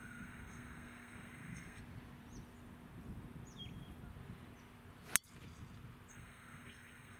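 Golf driver striking a teed-up ball: a single sharp crack about five seconds in.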